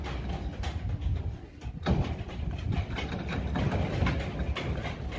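Engine idling with a steady low hum, mixed with knocks and rattles as a sheet-metal food cart on two wheels is pushed over rough ground.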